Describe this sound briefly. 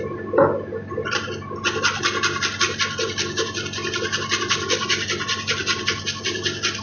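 Garlic cloves being grated on a small flat metal hand grater.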